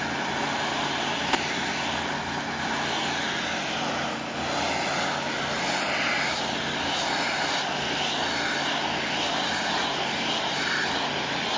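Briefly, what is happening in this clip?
Trailer-mounted hot-water pressure washer's 479cc Vanguard twin-cylinder gas engine running steadily under load, with the hiss of the high-pressure spray on the pavement.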